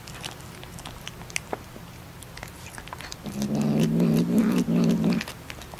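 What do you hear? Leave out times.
Savannah cat eating whole prey.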